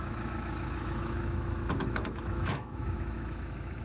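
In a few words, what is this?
excavator engine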